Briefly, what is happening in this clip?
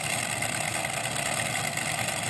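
Pulling tractor's engine idling steadily while hitched to the weight-transfer sled before a pull.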